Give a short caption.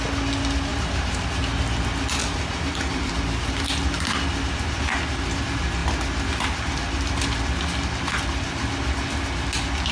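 A Belgian Malinois chewing raw chicken head and feet: about ten sharp, irregular crunches and clicks of teeth on bone, over a steady low hum.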